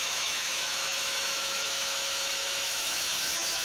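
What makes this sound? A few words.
chop saw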